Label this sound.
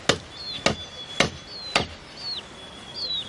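chopping, hose water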